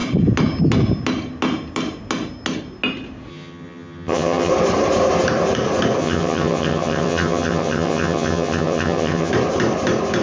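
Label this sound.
power hammer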